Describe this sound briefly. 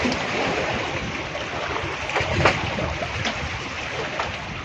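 Calm sea lapping and washing against shoreline rocks: a steady wash of water with small irregular slaps.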